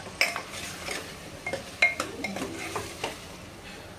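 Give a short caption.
Steel ladle scraping and knocking against the inside of a pressure cooker as mutton is stirred and roasted in hot oil with freshly added ground spices, a light sizzle underneath.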